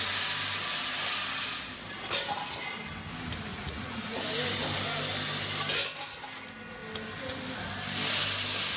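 Automatic screw and hardware packing machine with vibratory feeders and a bucket conveyor running: a steady low hum under stretches of hissing rattle that come and go, with a sharp knock about every four seconds.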